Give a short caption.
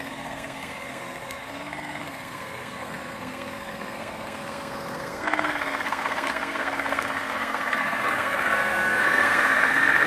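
A 3D-printed mini snow blower on a remote-control snowcat, its motor and impeller whining as it clears snow.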